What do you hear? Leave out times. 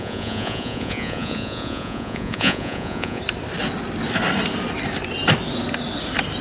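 Small birds chirping repeatedly in the background over a steady outdoor hum.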